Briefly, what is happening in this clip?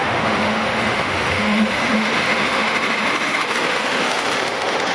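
Model train running along its track: a steady, loud rumble of wheels and motor.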